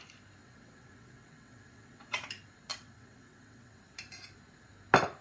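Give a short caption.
A metal spoon clinking several times against a ceramic bowl and a glass mixing bowl as gram flour is spooned into the kofta mixture.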